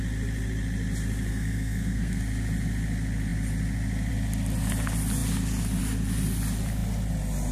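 Excavator's diesel engine idling steadily, a low even hum. From about halfway on, light rustling and crackling joins it.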